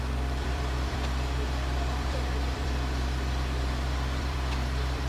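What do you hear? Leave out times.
Bobcat E32 mini excavator's diesel engine running steadily under hydraulic load as its yellow arm-mounted drive head pushes a steel foundation pier pipe down into the ground. It is a constant low, even hum with no knocks or changes.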